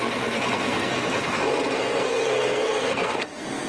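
Green Bosch cordless drill running under load, boring a hole. Its motor sound is steady, with a short dip about three and a half seconds in.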